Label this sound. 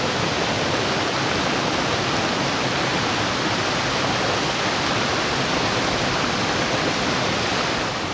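waterfall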